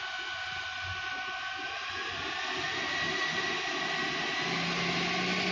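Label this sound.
ducted fan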